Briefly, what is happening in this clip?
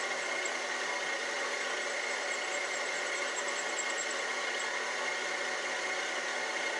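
Milling machine running, its motor and spindle drive giving a steady mechanical hum with a constant high tone.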